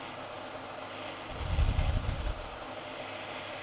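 Hot air rework station blowing a steady hiss while heating a logic board to desolder its SMC chip, with a low rumble of moving air about halfway through.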